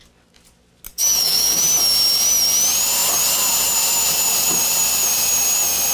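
Small handheld high-speed rotary drill whining steadily as it bores into the fractured edge of a turtle's shell. It starts with a click about a second in and holds a high, slightly wavering pitch.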